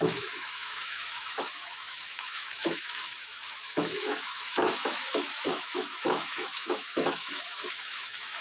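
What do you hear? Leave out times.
Tomato masala sizzling as it fries in oil in a non-stick frying pan, its water cooked off, while a wooden spatula stirs it with frequent short scrapes and knocks against the pan.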